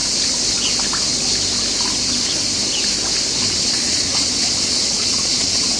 Troulos, Greece - poolside ambience
A quiet morning by the pool before too many people are awake. The cicadas are chirping and the hotel puppy has a go at one of the cats. Bliss in the early warm sunshine.